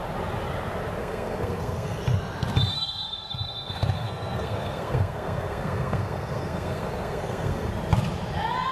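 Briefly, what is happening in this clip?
Volleyball rally in a large hall.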